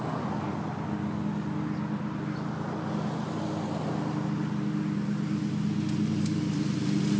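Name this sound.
riding mower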